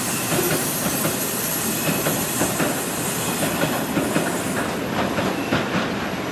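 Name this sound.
freight train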